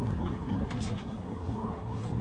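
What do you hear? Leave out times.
Rolling thunder.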